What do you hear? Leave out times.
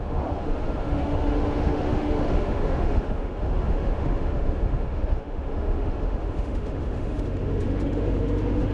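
Triumph Tiger Explorer 1200's three-cylinder engine running under way, heard from the bike over a steady wind rush.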